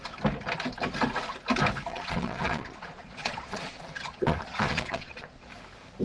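Water splashing and sloshing in short, irregular bursts, as if being stirred or scooped by hand.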